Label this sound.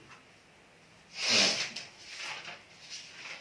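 breathing, marker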